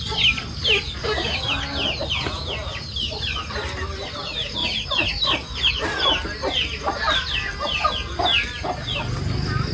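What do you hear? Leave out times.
Chickens cheeping and clucking, many short falling high-pitched calls in quick succession.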